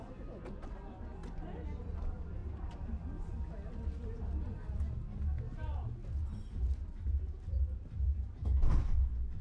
cedynia, osinów dolny: market hall - the city, the country & me: soundwalk through market hall
binaural soundwalk through market hall with numerous shops, cafes etc.
the city, the country & me: may 10, 2014
Poland, 10 May 2014, 16:00